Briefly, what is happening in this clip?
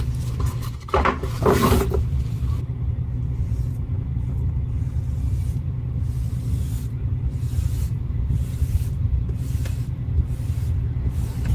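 Foam pad rubbing neatsfoot oil onto a strip of vachetta leather.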